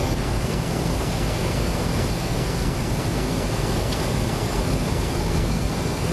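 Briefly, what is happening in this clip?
Cabin noise of an Avro RJ100 taxiing: the steady low hum of its Lycoming LF507 turbofan engines at taxi power, heard from inside over the wing.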